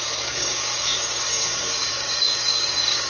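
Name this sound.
torch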